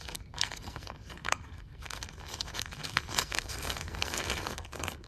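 A small plastic bag crinkling and rustling as it is handled, with a pin being slipped back into it: irregular soft crackles, dying down briefly near the end.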